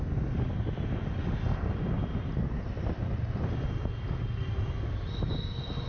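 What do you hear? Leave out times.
Road traffic heard from a moving motorcycle: a steady low rumble of engine and road noise.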